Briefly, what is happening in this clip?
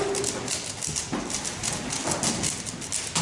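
A plastic speed cube being turned rapidly by hand, clattering in quick runs of clicks with short pauses between them.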